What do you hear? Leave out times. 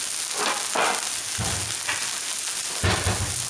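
Arepas de queso sizzling in butter on a flat griddle: a steady frying hiss, with a few brief knocks along the way.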